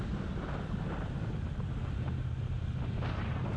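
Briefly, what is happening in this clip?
Motorcycle engine running while riding along, a steady low drone, with wind rushing over the microphone.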